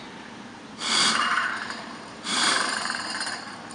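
Two puffs of breath blown hard into a small tube in the handle pivot of a wooden puzzle box, the first about a second in and the second about a second and a half later, each lasting about a second and fading away. The air spins a fan inside that draws back the latch and unlocks the box.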